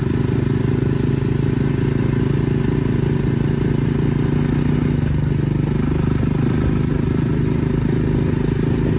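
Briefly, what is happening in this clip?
Jawa Perak's 334cc single-cylinder engine running steadily through its exhaust while the motorcycle is ridden, with wind noise over the microphone.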